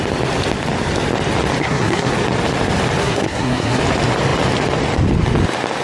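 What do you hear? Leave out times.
Heavy rain falling on forest leaves and ground: a dense, steady hiss full of close drop hits, with a few brief low thuds.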